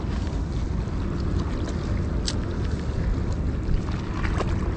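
Wind rumbling on the microphone over water lapping against the rocky shoreline, with a few small clicks and one sharper click about two seconds in.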